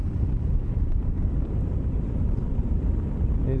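Motorcycle riding at an even speed: a steady low rumble of wind buffeting the microphone, mixed with engine and road noise.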